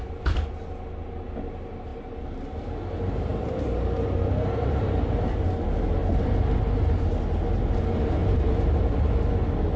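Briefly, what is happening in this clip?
Mercedes-Benz Citaro 2G articulated bus's diesel engine idling at a stop, a steady low drone with a few short clicks and hisses.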